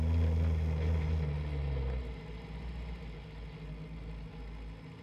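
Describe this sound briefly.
Formula Renault 2.0 race car's four-cylinder engine running at low revs.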